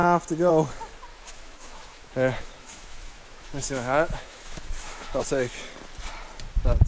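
A person's voice making short wordless sounds, its pitch bending up and down. Low bumping and rumbling begins about six and a half seconds in as the camera is jostled.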